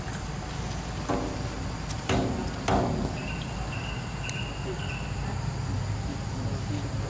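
Insects chirping in short repeated high notes over a steady background noise, with a few brief calls about one and a half to two and a half seconds in, the loudest near the middle.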